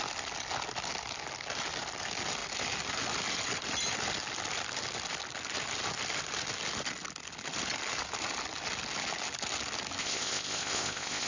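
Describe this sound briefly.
Clear plastic bag crinkling as hands squeeze and open it, with miniature steel and plastic toy kitchen utensils clinking against each other inside.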